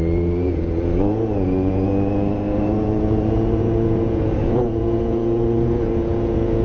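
Kawasaki Z900's inline-four engine running at a steady cruising pitch while being ridden. The note wavers and dips briefly twice, about one and a half seconds in and near five seconds.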